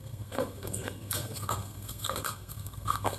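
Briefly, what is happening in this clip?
Close-miked biting and chewing of a crunchy brown piece of food held in the fingers.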